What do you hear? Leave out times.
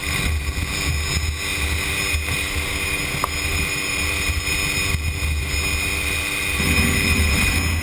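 Helicopter in flight: steady engine and rotor noise.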